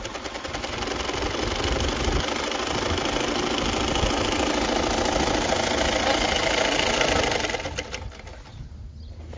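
Electric-motor-driven sewing machine stitching heavy tent fabric at a fast, even rate, speeding up over the first second or two and stopping about eight seconds in.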